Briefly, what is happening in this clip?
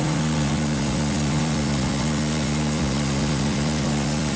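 Wood-Mizer LT20 band sawmill's engine running steadily at a constant pitch, with no change in speed.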